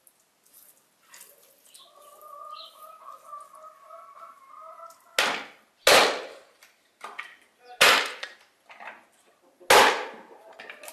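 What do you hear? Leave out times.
Hatchet blows splitting kindling sticks.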